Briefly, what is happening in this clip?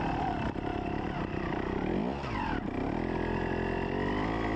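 Trials motorcycle engine revving up and down as the bike is ridden.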